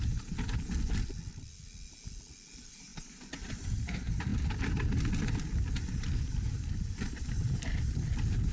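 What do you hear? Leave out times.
Mountain bike descending a steep dirt trail: a rough, swelling rumble of tyres over dirt and rocks and wind buffeting the camera's microphone, with frequent sharp clicks and rattles from stones and the bike's chain and frame.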